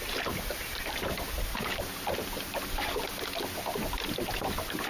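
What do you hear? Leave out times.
Small waves lapping and slapping irregularly against a boat hull, with wind rumbling on the microphone.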